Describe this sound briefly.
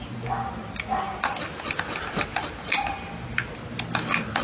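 A metal spoon stirring blue glue and detergent activator in a glass bowl as it thickens into slime, the spoon clicking against the glass in quick, irregular taps.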